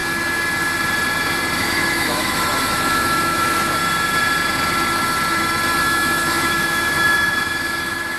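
Steady machine hum with a constant high whine from sewer inspection equipment as a wheeled camera crawler is lowered into a manhole; it fades in at the start and fades out near the end.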